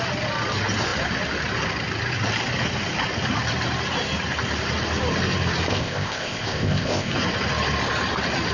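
Land Rover Series engine running steadily at low revs as it crawls through a muddy, water-filled track channel. The low hum holds fairly even, with a brief dropout in the audio near the end.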